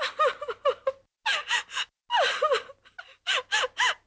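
A woman sobbing theatrically: short, high gasping cries in quick groups of three or four, each rising and falling in pitch.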